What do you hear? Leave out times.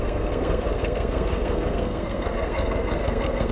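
John Deere 720 two-cylinder tractor engine running steadily while the tractor is driven, with a rapid, even exhaust beat.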